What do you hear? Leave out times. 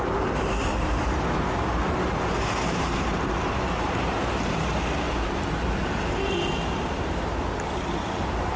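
A six-month-old Maine Coon kitten purring steadily as it is licked and groomed.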